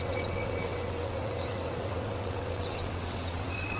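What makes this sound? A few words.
birds and wind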